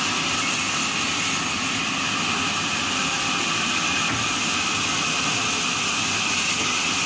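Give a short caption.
Automatic sawmill band saw blade sharpening machine running, its grinding wheel working along the steel blade's teeth with a steady, high grinding hiss.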